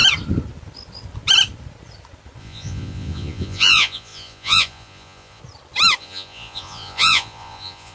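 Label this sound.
godwit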